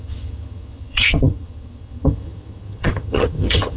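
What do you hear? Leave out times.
Small magnetic balls clicking and knocking as they snap onto a structure built of magnetic balls.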